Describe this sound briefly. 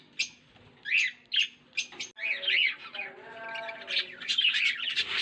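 Budgerigars chirping and chattering in quick runs of high calls with short pauses between, over a faint steady hum.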